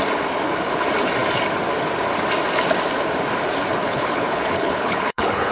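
Steady rush of a shallow river's flowing water, with faint splashing from wading. The sound cuts out for an instant about five seconds in.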